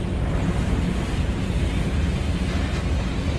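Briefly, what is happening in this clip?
Small electric motors of an HO-scale model train and Auto World 4 Gear slot cars running on the layout's track: a steady hum with wheels clicking over the rails, and the whir of a slot car swelling and fading as it passes, several times.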